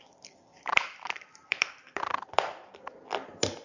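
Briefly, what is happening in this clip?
Close-miked biting and chewing of square pieces of edible slate.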